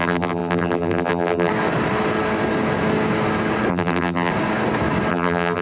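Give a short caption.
Running sound inside a JR East 107 series electric train's motor car, KuMoHa 107-115: the MT54 traction motors and gears hum in steady tones over the wheels' noise on the rails, at an even speed.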